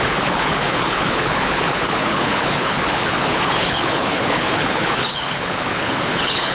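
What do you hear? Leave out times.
Steady rushing background noise.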